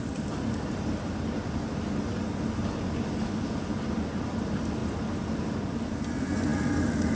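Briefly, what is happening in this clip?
Meat sizzling on a tabletop Korean barbecue grill over a steady low hum.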